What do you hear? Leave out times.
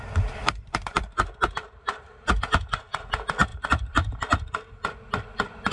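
Small-arms fire from a patrol boat.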